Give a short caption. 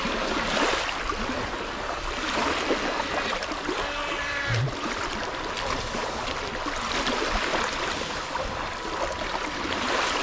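Small waves lapping and washing on a shallow pebbly lakeshore.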